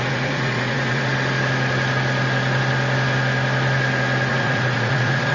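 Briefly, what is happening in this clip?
Toyota Camry Hybrid's 2.5-litre A25A-FXS four-cylinder engine idling steadily, held running in maintenance mode, with a faint steady high whine over it.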